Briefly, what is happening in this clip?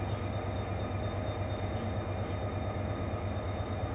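Train standing idle in a station, its locomotive equipment running: a steady low hum with several held tones.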